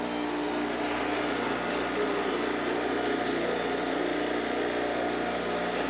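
Edgemaster II bevel edger running: a steady machine hum from its motor with several held tones, even throughout.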